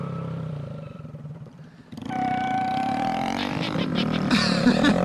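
A Honda Grom's small single-cylinder engine running. It fades at first, then from about two seconds in comes on again louder and keeps getting louder as the bike is ridden hard, with three sharp cracks near the end. It is pretty loud.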